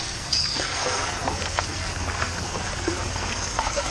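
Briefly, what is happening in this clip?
Water lapping and splashing against a sea kayak's hull as it is paddled, with scattered light knocks.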